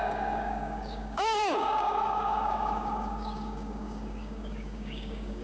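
A single drawn-out shouted drill command from a parade commander, about a second in, echoing across the parade ground and dying away over the next two seconds. Faint bird chirps follow.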